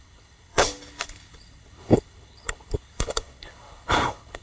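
Benjamin Marauder .22 PCP air pistol firing once about a second in: a sharp crack with a short ring. A second sharp crack follows less than half a second later. A few lighter clicks come about two seconds later, as the bolt is worked to reload.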